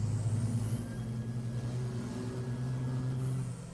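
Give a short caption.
Diesel race truck engine heard from inside the cab at racing speed, its revs climbing and dropping through gear changes, with a high turbo whistle that rises and falls with the throttle.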